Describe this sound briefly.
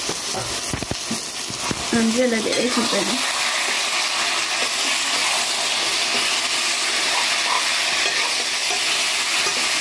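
Chicken pieces sizzling steadily in hot oil in a metal wok over a wood fire, stirred at times with a metal ladle.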